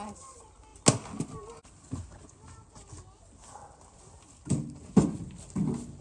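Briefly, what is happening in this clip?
A small plastic shovel scraping and knocking into dry leaves and dirt, with leaves rustling.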